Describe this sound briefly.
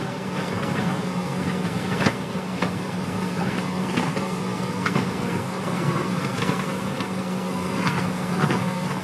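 Hyundai 220 crawler excavator's diesel engine running steadily under digging load, with irregular knocks and clatter as the bucket scrapes into the rocky hillside and breaks out stones.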